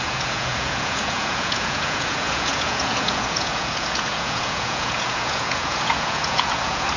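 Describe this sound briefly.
Steady outdoor background hiss with a faint low hum and a few faint, scattered clicks.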